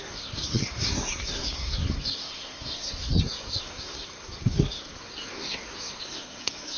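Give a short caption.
Solitary mason bees buzzing and flying around a nest block of mud-capped tubes, with a dense, fast high-pitched flutter throughout. Scattered low thumps come and go.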